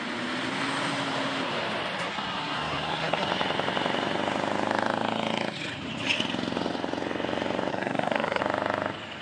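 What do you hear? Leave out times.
Scania V8 truck engines with open exhaust pipes pulling away and accelerating, a deep rumble whose note climbs and drops off briefly between pulls, as at gear changes. Two trucks are heard, one after the other.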